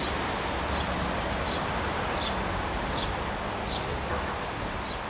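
Steady outdoor rumble and hiss, with a small bird chirping short high notes at an even pace, about one every three-quarters of a second.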